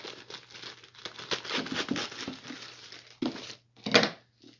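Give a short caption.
Black plastic poly mailer crinkling and rustling as it is handled and cut open with scissors.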